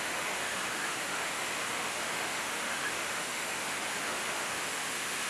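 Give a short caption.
F-35B's jet engine and lift fan running at high thrust in a hover for a vertical landing: a steady, loud jet noise.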